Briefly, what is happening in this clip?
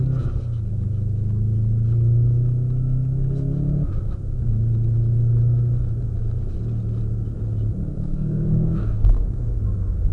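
Subaru's boxer engine under load, heard from the car.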